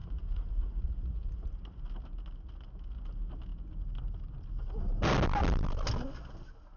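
A car driving on a wet road in rain: a steady rumble of tyres and road noise with rain pattering on the windshield. About five seconds in comes a loud crash as it collides with an oncoming car, with a second bang less than a second later.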